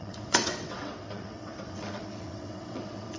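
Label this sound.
floppy drive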